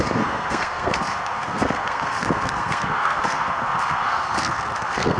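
Footsteps crunching on a gravel path, uneven strokes about every half second, over a steady rush of wind.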